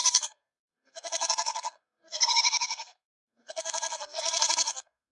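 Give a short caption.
Goat bleating repeatedly.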